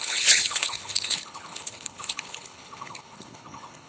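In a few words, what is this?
leaves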